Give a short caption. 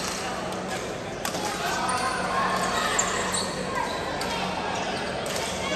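Badminton play in an echoing sports hall: sharp, scattered racket strikes on shuttlecocks from several courts, with players' voices mixed in.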